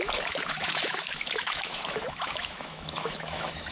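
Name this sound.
splashing fish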